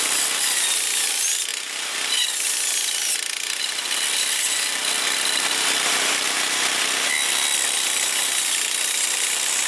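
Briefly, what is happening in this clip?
DR walk-behind string trimmer's 8.75-horsepower engine running hard with its 12-inch Beaver Blade chainsaw disc grinding into privet stems at ground level, a loud, continuous rasping that swells and dips as the blade bites. The blade sticks out only a little past the belt cover, so it struggles to cut all the way through the stems.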